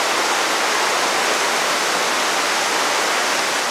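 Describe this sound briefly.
Heavy rainwater pouring down through an open roof funnel like a waterfall, splashing into a koi pond.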